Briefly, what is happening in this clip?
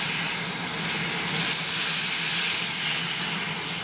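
IAR 330 Puma military helicopter running on the ground, its turboshaft engines giving a steady high whine over the rotor noise.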